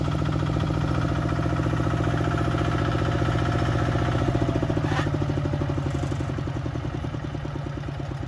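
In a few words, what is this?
engine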